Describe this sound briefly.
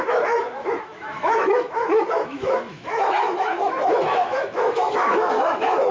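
Many dogs barking, yipping and whimpering at once in a continuous, overlapping din.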